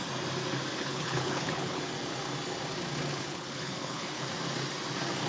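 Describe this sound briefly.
Electric food processor's motor running steadily as carrots are pushed down the feed tube and grated.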